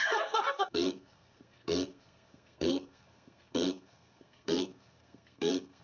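A short fart noise repeated six times at an even pace, about once a second, each one alike. It follows a brief burst of higher, wavering sound at the start.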